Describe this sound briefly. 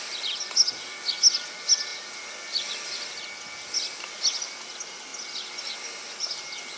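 Small birds chirping: many short, high, falling calls in quick succession, over a faint steady high-pitched hum.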